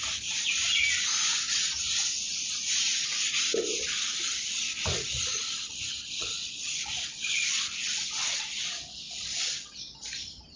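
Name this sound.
whiteboard eraser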